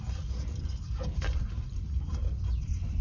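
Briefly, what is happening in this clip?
Live crabs scrabbling in a metal pot with a little water, their shells and legs tapping and clicking against the metal, with a few sharper knocks.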